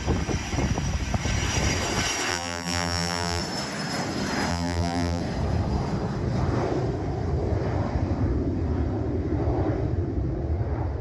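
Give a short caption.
Gulfstream G150 business jet's twin turbofan engines running at takeoff power during its takeoff roll.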